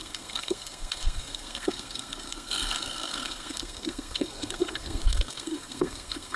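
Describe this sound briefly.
Water heard underwater over a coral reef.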